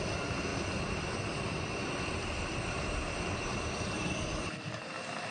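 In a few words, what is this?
sizzling food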